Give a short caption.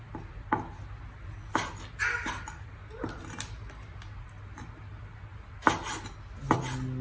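Large kitchen knife slicing on a wooden cutting board, the blade knocking against the board.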